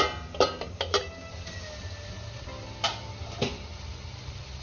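Stainless steel lid clanking against an iron kadhai as it is lifted off the simmering gravy: three sharp metallic knocks with a short ring in the first second, then two more clinks about three seconds in, over a steady low hum.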